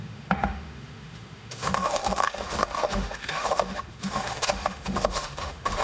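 Wooden pestle crushing fried peanuts, chillies and garlic in a glazed clay mortar: a fast, irregular run of crunching scrapes and knocks that starts about one and a half seconds in.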